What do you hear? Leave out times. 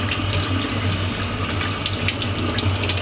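Kitchen tap water pouring over a flashlight held in the hand and splashing into a stainless steel sink, a splash test of the light's water resistance.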